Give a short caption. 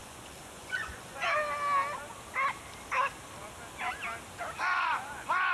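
A pack of rabbit hounds baying as they run a rabbit, their calls coming in scattered bursts.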